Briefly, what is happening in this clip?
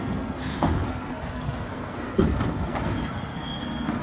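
Mack LEU garbage truck with a Bridgeport Ranger automated side-loader working a cart pickup.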